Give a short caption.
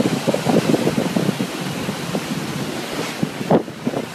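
Wind buffeting the microphone on a fast-moving fishing boat, over the rush of the boat's churning wake, in uneven gusts.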